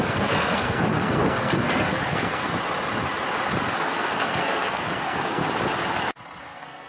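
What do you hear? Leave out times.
Shingle delivery truck's engine and conveyor boom running, with scattered clanks and rattles, as bundles of shingles are carried up to the roof.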